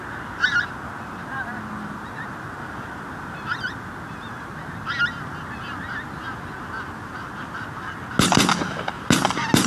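Pink-footed geese calling: a flock chattering faintly and steadily, with a few separate calls, then several loud, sharp, high-pitched calls close by near the end.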